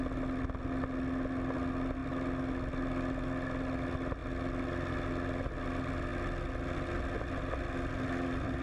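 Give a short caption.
IAR 823's six-cylinder Lycoming piston engine and propeller running.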